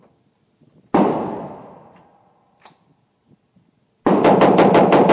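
National Armory BEAR AR-15 rifle firing: one shot about a second in with a long echoing tail, then from about four seconds in a rapid, even string of shots, six or seven a second.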